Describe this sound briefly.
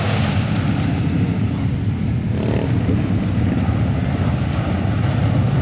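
Lifted square-body Chevy Blazer's engine revving hard in repeated surges over a steady low rumble as its tires churn through mud and water.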